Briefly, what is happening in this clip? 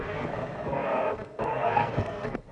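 Electric motor and gears of a toy RC Corvette whining as it drives across a wooden floor, rising in pitch several times as it speeds up, heard from a camera riding on the car.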